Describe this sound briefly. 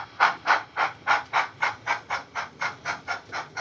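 Bachmann OO gauge GWR Hall model locomotive's DCC sound decoder, with a Jamie Goodman steam sound file, playing through a megabass speaker in the tender.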